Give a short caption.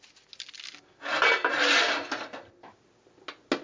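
Kitchen prep sounds in several short takes.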